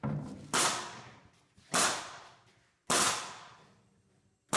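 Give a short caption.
Pneumatic nail gun firing into the corner joints of a wooden honey super held in an assembly jig.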